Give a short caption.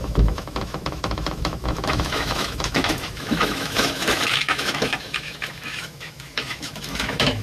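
Bundles of thin hookup wire being pulled and handled against plywood: an irregular run of rustling and small clicks, with a few sharper taps.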